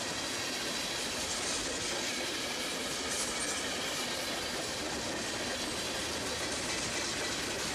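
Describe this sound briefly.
Freight cars rolling past at close range: a steady rumble of steel wheels on the rail with clickety-clack over the joints and a faint high wheel squeal.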